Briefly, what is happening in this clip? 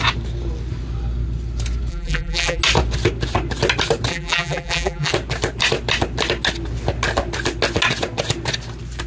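A deck of tarot cards being shuffled by hand.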